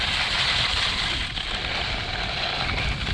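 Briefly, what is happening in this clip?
RVL8 Blunt XL skiboards sliding and scraping over groomed snow, with wind rumbling on the camera microphone as the rider descends.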